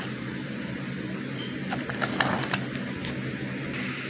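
Handling noise from toy trains being moved by hand on a carpet: faint scuffing and a few light clicks near the middle, over a steady low hum.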